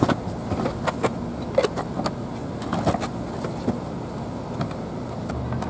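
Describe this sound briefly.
Cardboard box being opened and unpacked by hand: irregular rustles, scrapes and light knocks of cardboard flaps and plastic parts being handled, over a steady background hiss.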